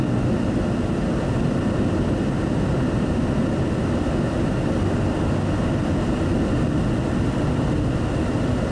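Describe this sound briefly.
Steady road noise of a car driving at highway speed, heard inside the cabin.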